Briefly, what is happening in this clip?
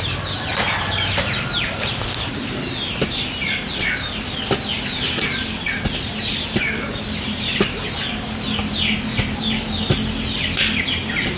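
Farmyard poultry: a long run of quick, high, falling peeps.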